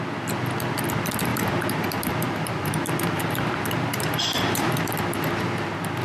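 Computer keyboard being typed on: faint, quick, irregular key clicks, with a slightly louder clatter about four and a half seconds in.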